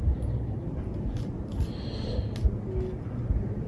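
A few faint, light clicks and rustles as the tip of a magnetised nail is dabbed among small metal staples on a sheet of paper, over quiet room hum.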